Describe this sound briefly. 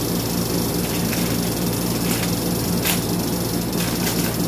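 Steady low electrical hum over a rushing noise, with a few faint light clicks.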